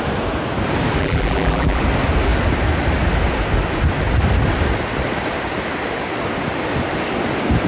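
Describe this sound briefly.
Ocean surf washing and breaking over shoreline rocks, a steady rush of water.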